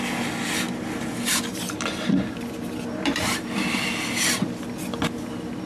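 Metal putty knife scraping and smearing modeling clay across a plywood board in several short strokes, with one dull thump about two and a half seconds in.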